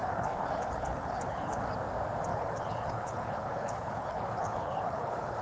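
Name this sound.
bird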